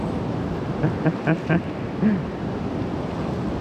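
Steady rushing of a shallow, rocky mountain river. About a second in, a few short voice sounds cut through, with one more shortly after.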